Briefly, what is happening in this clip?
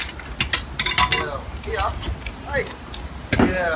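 Scattered sharp clicks and knocks of hand tools being worked at drilled holes low on a stone wall.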